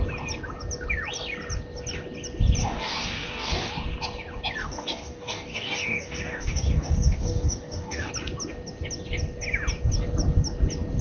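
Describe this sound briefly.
Wild birds calling at a bush waterhole: many short, falling chirps and calls.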